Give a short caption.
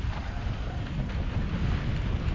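Wind buffeting the microphone of a camera carried on a mountain bike riding downhill at speed, a steady low rumble with the hiss of the tyres on the dirt trail mixed in.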